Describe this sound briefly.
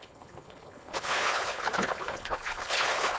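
Water splashing and trickling in several spells separated by quieter stretches.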